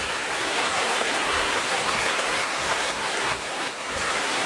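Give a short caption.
Fast-flowing river rushing over rocks, a steady loud rush of water.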